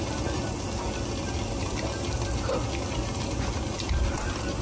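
Raw chicken pieces being dropped by hand into a stainless steel pot of near-boiling water: faint bubbling with small splashes and clicks, and a low thump about four seconds in.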